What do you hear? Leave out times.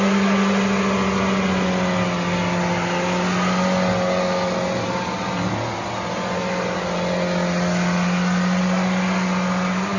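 An off-road 4x4's engine is held at high revs under load, as on a slippery mud climb.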